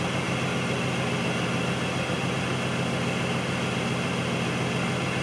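Jeep Liberty 3.7 L V6 idling steadily, misfiring on cylinders 4 and 6: both ignition coils have shorted secondary windings.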